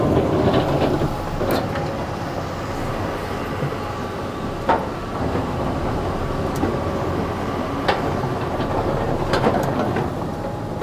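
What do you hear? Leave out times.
Tipper lorry's diesel engine running at low speed, heard from inside the cab.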